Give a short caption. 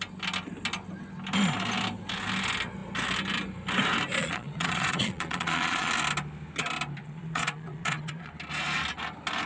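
Ratcheting wrench clicking in quick runs as it turns a bolt on a bulldozer's hydraulic fitting, over a steady low hum.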